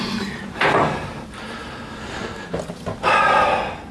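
A man's wordless vocal sounds: a sharp breath about a second in, then a short hum-like voice sound near the end.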